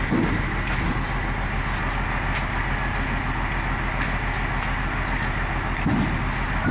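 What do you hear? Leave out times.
Heavy sacks of grain being dropped onto a truck's cargo bed: a series of dull thumps, in pairs and singly, over a steady low hum.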